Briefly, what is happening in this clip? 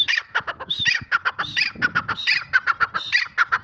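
Grey francolin calling: one short shrill note.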